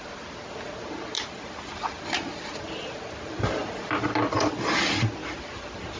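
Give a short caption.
Sharp plastic clicks and light knocks of a small remote control being handled and set down on a tabletop.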